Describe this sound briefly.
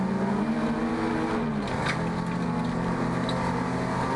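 A jokkis race car's engine heard from inside the stripped cabin, revving hard.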